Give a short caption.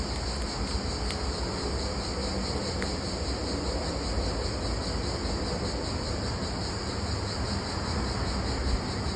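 Crickets chirping in a steady, continuous high-pitched trill, with a few brief sharp clicks in between.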